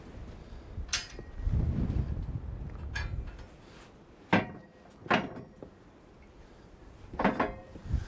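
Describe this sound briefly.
Irregular metal clanks and knocks as the steel bars and rails of a creep feeder frame are handled and shifted, with softer bumps between the sharper strikes.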